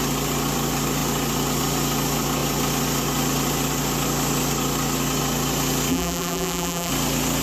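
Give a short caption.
Norwood PM14 portable bandsaw mill's gas engine running steadily as its band blade saws through a pecan cant.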